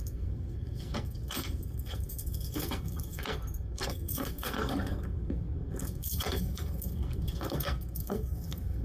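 Tarot cards being shuffled and laid down on a tabletop by hand: an irregular string of sharp clicks, taps and light clinks.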